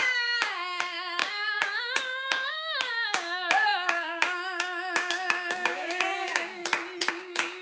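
A woman singing a cappella with hand clapping keeping a steady beat of about three claps a second. The voice holds long, sustained notes, and the singing and clapping trail off near the end.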